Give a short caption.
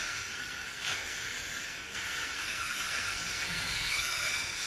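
Several electric RC short-course trucks with 17.5-turn brushless motors racing on dirt: a high motor whine rising and falling with throttle over a steady hiss of tyres on the track.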